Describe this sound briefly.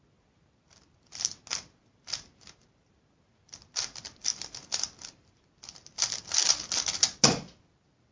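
Plastic 3x3 speed cube being turned fast by hand: bursts of rapid clicking and clacking of the layers, broken by short pauses.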